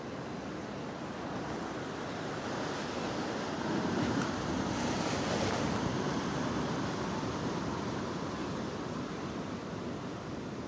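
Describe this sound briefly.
Ocean surf washing below a pier.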